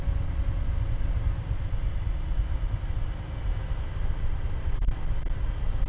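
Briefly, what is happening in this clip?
Motor scooter riding at steady speed: its small engine running under heavy wind rumble on the microphone.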